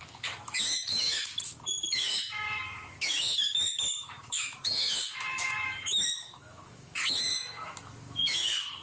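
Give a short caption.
Several rosy-faced (peach-faced) lovebirds chattering: a loud, continuous stream of rapid, high-pitched chirps and squawks.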